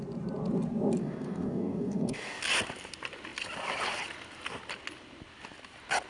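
A low steady rumble that cuts off about two and a half seconds in. It is followed by rustling and swishing of nylon parachute canopy fabric being bundled up by hand, with two short, loud swishes about three and a half seconds apart.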